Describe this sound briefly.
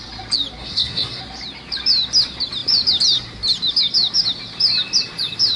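A group of white-eyes (pleci) chattering together.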